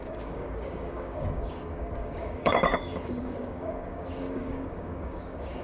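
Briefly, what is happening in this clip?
Glass clinking as stemmed glasses are handled and set down on a table.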